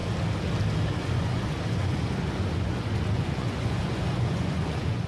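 Steady low drone of a river cruise boat's engine, with a rush of wind and water over the open deck.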